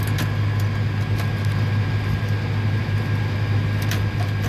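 Case IH MX255 Magnum tractor's diesel engine idling steadily at about 1,000 rpm, heard from inside the cab. A couple of light clicks come about half a second in and near the end.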